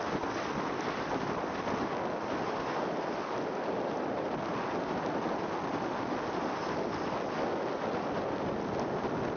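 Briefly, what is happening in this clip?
Loud, steady rush of wind on the microphone from a moving vehicle, with the vehicle's running noise underneath.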